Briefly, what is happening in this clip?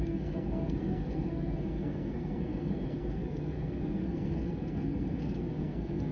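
Inside the cabin of an Airbus A320 rolling down the runway after touchdown: a steady low rumble from the engines and the wheels on the runway, with a faint hum over it.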